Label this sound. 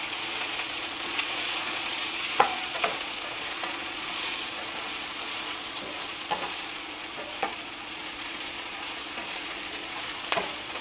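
frying pan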